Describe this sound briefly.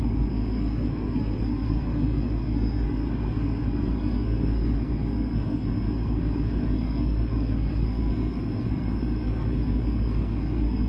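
Inside an ALn 668 diesel railcar on the move: a steady drone of its underfloor diesel engines mixed with wheel and rail noise.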